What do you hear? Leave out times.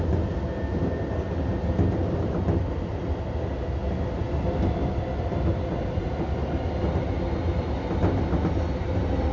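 Keisei 3400 series electric commuter train running at a steady speed, heard from aboard: a continuous rumble of wheels on rail with faint steady motor tones.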